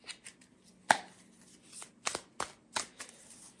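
A brand-new deck of tarot cards being shuffled by hand, stiff and not easy to shuffle. It gives scattered soft clicks and slaps of card on card, with one sharper snap about a second in.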